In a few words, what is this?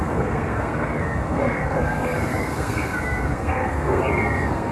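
animal calls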